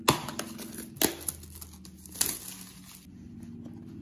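Clear plastic shrink-wrap being peeled and torn off a cardboard box, crinkling with three sharper crackles, then stopping about three seconds in.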